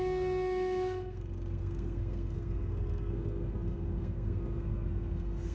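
Newag Impuls 2 electric multiple unit heard from inside a car as it slows for a station stop. Its traction drive whines in a set of steady tones that cut out about a second in, leaving a single steady hum over the low running rumble. A short hiss comes near the end.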